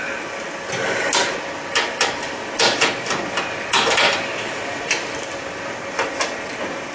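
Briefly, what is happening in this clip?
Screwdriver tightening motherboard screws into the case's standoffs: scattered small metallic clicks and taps at irregular intervals.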